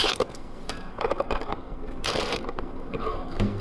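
A cordless drill-driver's whine cuts off just after the start. It is followed by a few short scrapes and clicks as Phillips screws are backed out of a plastic winch control box and the box is handled on a paper-covered bench.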